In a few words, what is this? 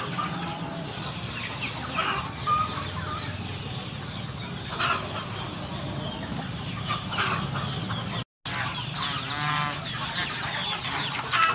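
chicken, knife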